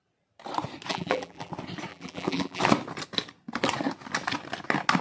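Cardboard box of an LED downlight being handled and packed with the lamp: a dense run of rustling and small knocks, starting about half a second in, with a brief pause just past the middle.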